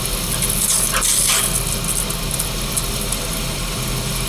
big water heater at the office, rumble in the water and gas pipes, zoom h4n